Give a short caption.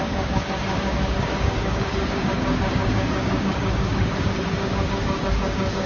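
Mengji MJ ZSFQ slitting and rewinding machine running steadily, slitting film with its circular knives and winding it onto narrow rolls: a constant mechanical hum with several steady tones and no change in speed.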